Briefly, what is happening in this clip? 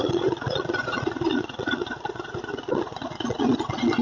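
Massey Ferguson 85 tractor engine running with a fast, even clatter that fades as the tractor drives away.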